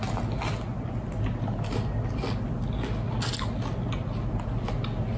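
A bite into sourdough bread topped with salad, then close-mouthed chewing: a run of small crisp crunches from the crust, the loudest about three seconds in.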